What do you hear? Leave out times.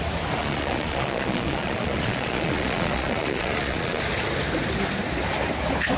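Steady rushing of river water.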